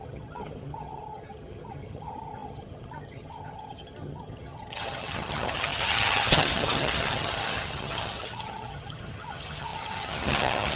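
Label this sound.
animal call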